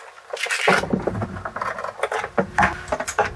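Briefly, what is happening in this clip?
A cordless drill runs in about six short bursts, its whine wavering in pitch, with knocks and handling noises on the workbench in between.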